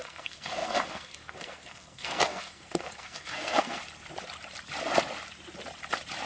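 Muddy ditch water being bailed with a pot: each scoop and throw gives a splash, five in all, about one every second and a half.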